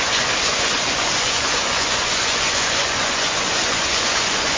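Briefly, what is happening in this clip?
Steady rain falling on foliage, an even hiss.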